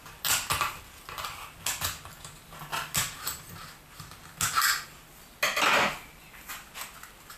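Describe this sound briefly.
Kitchen scissors snipping and working at the seal of a small baking powder tin to open it: irregular short clicks, scrapes and rustles.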